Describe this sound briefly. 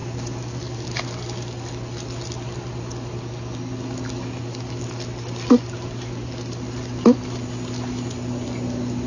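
A joint being rolled by hand: faint crinkling and light ticking of rolling paper between the fingers, over a steady low hum.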